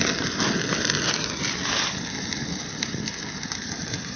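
Flambéed bananas burning in a pan: the spirit's flames crackling and the sauce sizzling, with many small irregular crackles over a steady high hiss.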